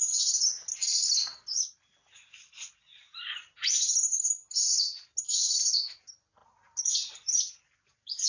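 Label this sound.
baby monkey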